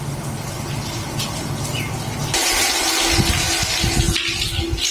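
Wall-mounted outdoor shower head running, its spray of water splashing down with a loud steady hiss that sets in about halfway through.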